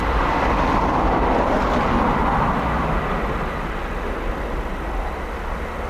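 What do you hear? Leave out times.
A Boeing 767-200ER's twin Pratt & Whitney JT9D turbofans spool up to takeoff power.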